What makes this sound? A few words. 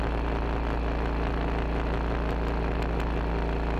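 mini bike engine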